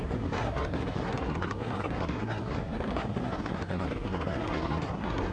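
Steady, loud wind rush buffeting the microphone of a camera on a motorcycle riding at road speed, with the bike's engine and tyre noise blended in underneath.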